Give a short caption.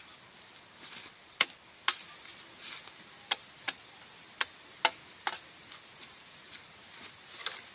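Machete chopping into a green bamboo pole.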